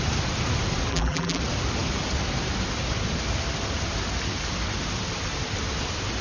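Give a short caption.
Steady rain falling.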